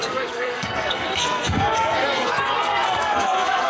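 A basketball being dribbled on a hardwood court, a couple of bounces standing out, with sneakers squeaking in short gliding chirps during the second half, over the background noise of an arena.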